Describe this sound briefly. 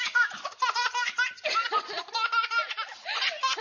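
Young child laughing hard while being tickled: rapid, high-pitched bursts of laughter, one after another.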